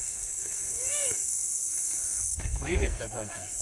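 A steady, high-pitched chorus of insects buzzing in dry scrub, its strength shifting a little partway through, with faint men's voices in the background.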